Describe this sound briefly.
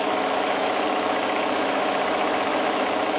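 Domestic sewing machine running steadily without a pause while free-motion quilting a small meander stitch, a continuous motor hum with the rapid even chatter of the needle.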